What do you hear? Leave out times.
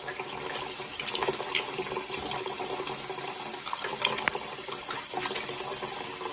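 A thin stream of tap water runs into a small stainless-steel bowl in a bathroom sink.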